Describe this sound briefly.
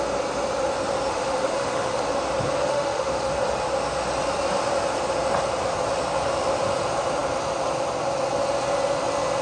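Menzi Muck walking excavator running a hydraulic flail mower head: a steady machine drone with a constant mid-pitched whine, unchanging throughout.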